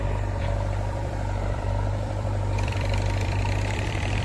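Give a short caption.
Diesel engine of a JCB 3DX backhoe loader running steadily as it loads soil.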